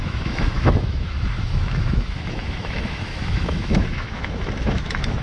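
Wind buffeting the microphone over the rumble of mountain-bike tyres rolling down a dirt trail, with scattered knocks and rattles as the bike goes over bumps.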